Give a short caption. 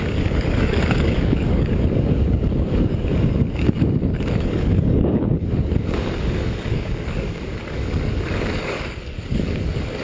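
Wind buffeting the microphone during a downhill ski run, a loud, continuous low rumble, mixed with the hiss and scrape of skis over packed snow.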